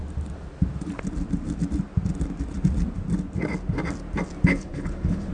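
Stone pestle crushing and grinding garlic, coriander seeds and candlenuts in a stone mortar (Indonesian ulekan and cobek): gritty stone-on-stone scraping with irregular knocks and clicks, sharper in the second half as the spices are ground to a coarse powder.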